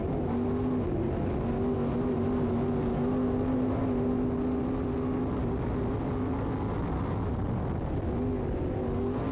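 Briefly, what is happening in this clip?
Dirt late model race car engines, 604 crate V8s, running hard at a steady high pitch.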